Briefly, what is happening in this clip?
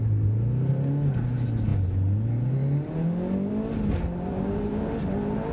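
A race-prepared car's engine heard from inside the cabin.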